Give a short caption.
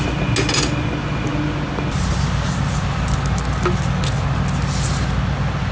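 Steady low hum of room noise with a few faint clicks and taps from hands handling a small fishing hook and line.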